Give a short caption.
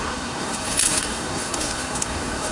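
An Eastern Hermann's tortoise biting and tearing leafy greens.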